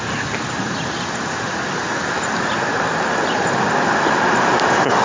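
Outdoor storm ambience: a steady rush of wind and rustling, slowly growing louder, with a few sharp clicks near the end.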